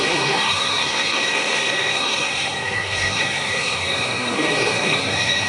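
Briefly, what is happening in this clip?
Kirby G4 upright vacuum with its 10-blade aluminum fan running steadily, with a high whine over a rushing hiss as it is pushed over carpet.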